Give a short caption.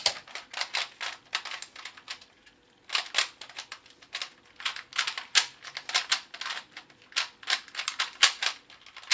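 Rapid clicking and clacking of a plastic 3x3 Rubik's cube as its layers are turned fast one-handed, in quick runs of turns broken by short pauses.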